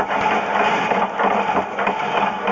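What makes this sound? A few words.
sewer camera reel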